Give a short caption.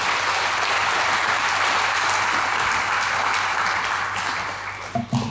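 Audience applauding.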